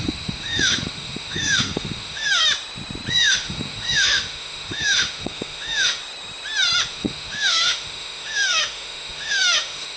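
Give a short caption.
North American porcupine calling during courtship.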